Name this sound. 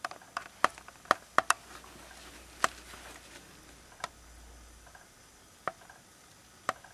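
clicks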